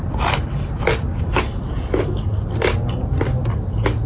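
A person chewing crunchy food close to the microphone, a crisp crunch about twice a second.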